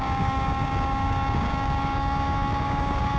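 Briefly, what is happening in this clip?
Honda S2000's four-cylinder engine, breathing through a Mugen intake and an Invidia Q300 exhaust, heard from inside the cabin under hard acceleration.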